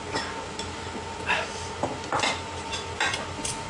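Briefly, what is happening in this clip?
Eating utensils clinking and tapping against bowls and dishes.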